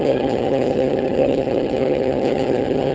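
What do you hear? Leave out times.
A steady motor-like hum, with a few soft plops as chunks of potato and carrot are tipped from a steel bowl into a pot of simmering beef broth.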